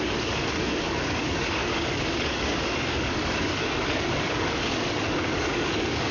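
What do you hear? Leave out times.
Cars of a Norfolk Southern camp train rolling steadily past: a continuous rumble of wheels clattering over the rails, with a faint high wheel squeal here and there.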